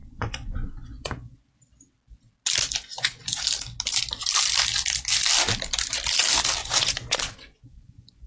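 Foil wrapper of a Topps Chrome jumbo trading-card pack crinkling and tearing open, starting about two and a half seconds in and lasting about five seconds. A few light clicks of cards being handled come before it.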